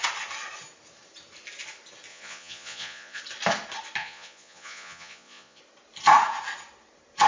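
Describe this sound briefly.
Chef's knife slicing a red bell pepper into strips on a wooden cutting board, each stroke ending in a sharp knock on the board.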